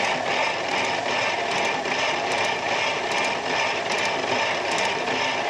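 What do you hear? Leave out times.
Varnamo metal shaper running, its ram stroking back and forth as the toolholder takes a cut on a steel block. It makes a steady mechanical clatter with regular clicks.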